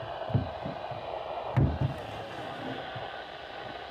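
A steady low hiss from a Midland WR120 weather radio, with one sharp knock about two seconds in as the radio is handled and its buttons pressed to change channels.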